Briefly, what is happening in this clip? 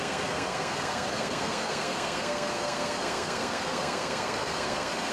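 Steady rushing noise on an Airbus A320 flight deck in flight: air streaming over the nose and windshield, together with the cockpit air-conditioning.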